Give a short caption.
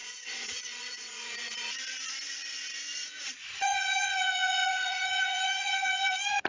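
Circular saw cutting through a wooden butcher-block countertop, its motor pitch sagging slightly under load.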